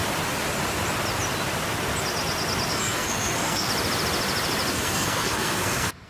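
Steady rush of a waterfall in a wooded glen, with high chirps and trills over it; the rushing cuts off suddenly near the end, leaving a much quieter background.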